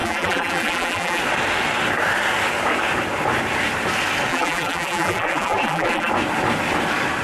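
Wooden spatula stirring and scraping thick carrot halwa around a nonstick kadai, the halwa frying in ghee underneath with a steady soft sizzle. The halwa is cooked down and smooth, near the end of cooking, with ghee starting to separate.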